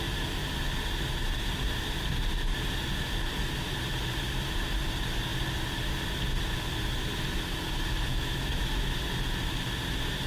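Inside the cabin of a 2010 Subaru Impreza at a steady cruise: a low engine drone under tyre and road noise. The level holds even throughout, with a slight swell about two and a half seconds in.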